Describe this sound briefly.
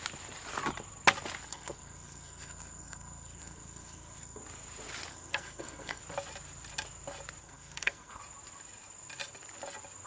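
Farmyard chickens.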